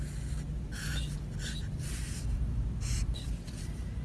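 Sharpie marker drawing on paper: a run of short, scratchy strokes, several a second at times.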